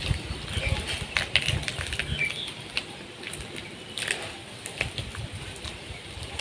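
Close-up chewing of soft chocolate pastry, with scattered light clicks of a plastic spoon against its plastic cup.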